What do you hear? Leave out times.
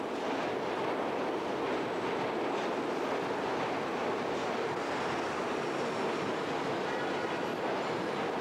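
Loud, steady city din: a continuous rumble with scattered rattling clicks, close to the sound of a train running on rails.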